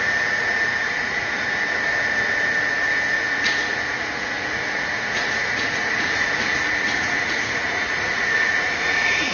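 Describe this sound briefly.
ShopSabre 4896 CNC router's spindle cutting a white plastic sheet: a steady whine over the rush of the vacuum and dust extraction.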